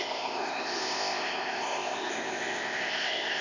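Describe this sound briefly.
Handheld gas torch burning with a steady rushing roar, heating an LS harmonic balancer so it expands enough to slide onto the crankshaft snout.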